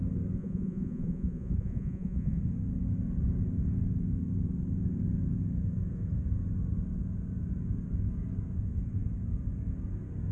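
A steady, low engine drone with a rumble beneath it, holding level throughout.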